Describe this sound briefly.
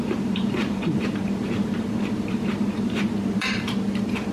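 Close-up chewing and mouth sounds of someone eating a meal of rice and vegetables, over a steady low hum. Utensils click against a ceramic bowl.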